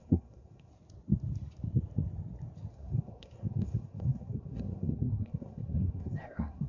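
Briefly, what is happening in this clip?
Irregular low thumps and rustling with a few light clicks as a saddle and saddle pad are handled and set on a horse's back.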